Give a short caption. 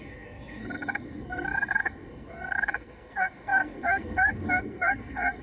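Turkey pot call worked with a striker, imitating a hen.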